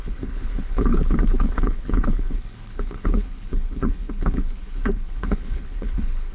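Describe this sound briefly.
A 2014 Ford F-150 pickup driving over bumpy sand, heard from a camera mounted outside on the truck: a deep, steady rumble with frequent irregular knocks and rattles as the truck jolts over the ruts.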